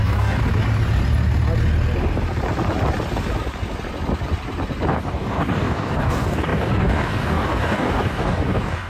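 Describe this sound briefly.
Engine and road noise inside the cabin of a moving Tata van.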